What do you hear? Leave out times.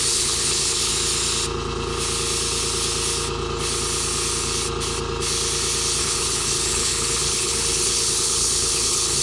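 Airbrush spraying paint: a steady hiss of air broken by many short pauses between passes, over a steady low hum.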